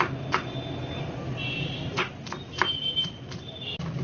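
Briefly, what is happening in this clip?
Cleaver chopping garlic cloves on a wooden cutting board: sharp knocks of the blade on the board in two short runs.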